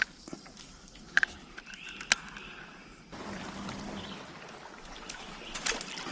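A few sharp clicks and light knocks, then from about halfway through a steady soft rush of water along a kayak's hull as it turns on the river.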